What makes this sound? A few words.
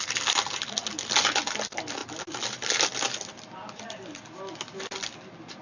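plastic wrapper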